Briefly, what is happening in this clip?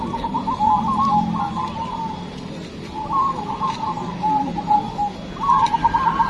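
Many caged zebra doves cooing together, their phrases overlapping in a continuous chorus.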